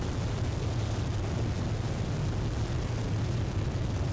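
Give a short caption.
Harsh noise wall: a loud, unchanging wall of static hiss spread across the whole range, over a heavy, steady low rumble.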